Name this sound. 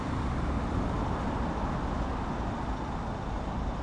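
traffic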